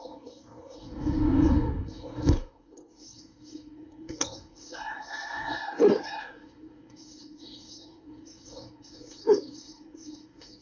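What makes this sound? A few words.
bananaquit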